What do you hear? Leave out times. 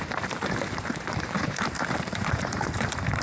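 Hooves of a herd of calves walking over hard dirt: a dense, irregular patter of many short steps.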